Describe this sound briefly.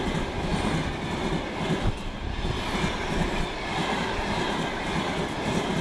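A freight train of loaded hopper wagons passing close by on the near track: a continuous heavy rumble and clatter of the wagons' wheels over the rails.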